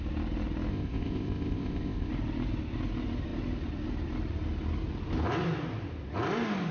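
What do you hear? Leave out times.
Yamaha FZS600 Fazer's 600 cc inline-four engine running through an SP Engineering aftermarket exhaust, idling steadily.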